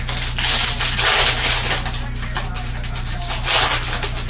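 Foil wrapper of a trading card pack being torn open and crinkled by hand, in uneven crackly bursts, loudest about a second in and again near the end.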